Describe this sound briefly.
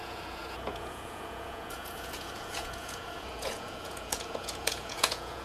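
Small handheld hair dryer running steadily, blowing on a cardboard box to loosen the packing tape, with scattered clicks of the box being handled.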